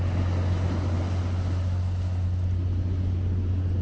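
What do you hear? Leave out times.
A steady low mechanical hum.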